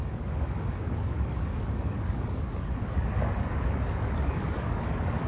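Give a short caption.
Outdoor city ambience: a steady low rumble, with traffic noise and wind buffeting the microphone.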